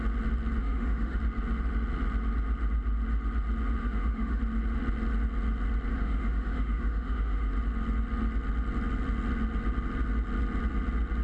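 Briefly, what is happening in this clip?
Robinson R22 helicopter's piston engine and two-blade main rotor running steadily at flight speed while hover-taxiing, heard from a camera mounted on the outside of the airframe. The sound is loud and unchanging, with a deep rotor and engine drone and a steady whine above it.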